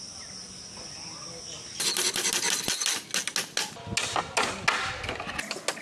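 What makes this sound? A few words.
bamboo knocking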